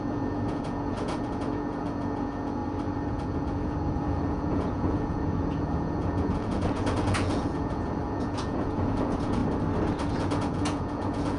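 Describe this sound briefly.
Brussels tram running along its track, heard on board: a steady motor hum and rolling wheel noise, with a few sharp clicks from the wheels on the rails.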